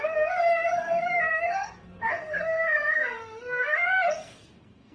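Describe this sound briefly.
A dog howling.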